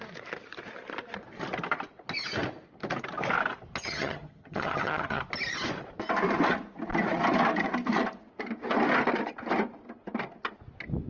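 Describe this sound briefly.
Paper packing crinkling and rustling as cannon rounds are unwrapped and handled by hand, in irregular bursts with sharp little crackles.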